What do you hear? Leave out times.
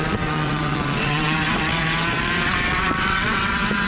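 IAME KA100 kart engine, a 100cc two-stroke, heard onboard while lapping a track: the engine note climbs as it revs out along the straights and drops back in the corners, over and over, at a steady high level.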